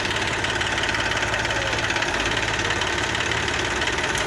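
Diesel engines of two tractors, a Mahindra 275 DI close by and an Eicher 380, running steadily with an even, rapid chug.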